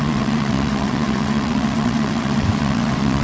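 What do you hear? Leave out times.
Steady low machine hum with two constant tones over an even background hiss, unchanging throughout.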